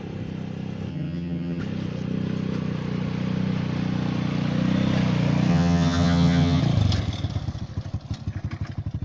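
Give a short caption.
A 150cc PGO ATV engine pulls a loaded four-wheeled trailer, growing steadily louder as it approaches.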